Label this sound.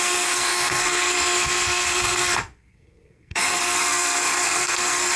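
drill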